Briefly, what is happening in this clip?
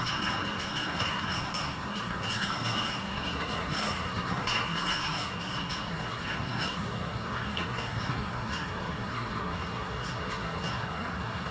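Grimme Varitron 470 self-propelled potato harvester running while unloading into a tractor-drawn tipper: a steady engine drone under constant metallic rattling, clicking and squeaking from its conveyor webs and elevator, with potatoes knocking into the trailer.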